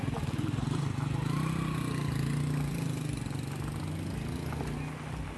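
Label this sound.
vehicle engine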